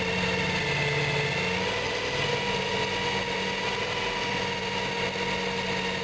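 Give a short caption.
Corded electric hand drill boring a hole through a metal sickle blade.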